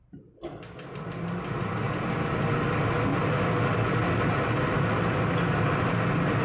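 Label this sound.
range hood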